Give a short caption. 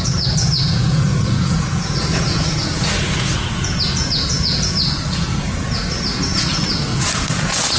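A songbird singing repeated phrases of quick, high, descending notes, over a low steady outdoor hum.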